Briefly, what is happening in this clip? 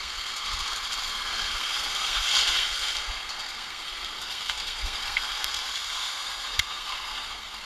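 Off-road dirt bikes riding through a shallow river ford: engine noise mixed with splashing water, swelling and fading over and over as the bikes pass through.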